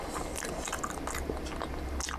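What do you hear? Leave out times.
Close-up crunching and chewing of pani puri: irregular crisp crackles as the hollow fried puri shells break in the mouth, over a low steady hum.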